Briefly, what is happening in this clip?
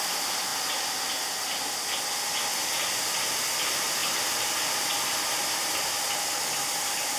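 Large gear-driven konpeito pans turning: a steady rushing hiss of sugar grains tumbling in the tilted rotating pans over the hum of their drive machinery.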